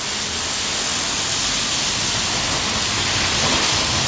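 Steady rain with the hiss of car tyres on a wet road. A low rumble grows slightly louder near the end.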